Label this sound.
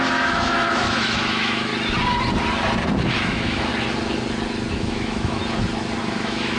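model airplane engine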